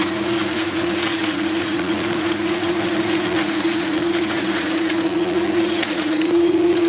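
Parkside PRM 1300 A1 electric lawnmower's 1300 W motor running with a steady whine as the blade cuts through tall grass at the 60 mm height; the pitch dips slightly about six seconds in and then recovers.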